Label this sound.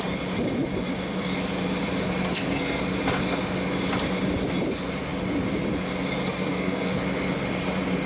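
cowl latch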